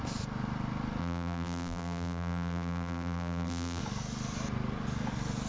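Airless paint sprayer: its motor-driven pump runs with a steady low hum while the spray wand hisses on and off in short bursts, four or so times, as paint is sprayed.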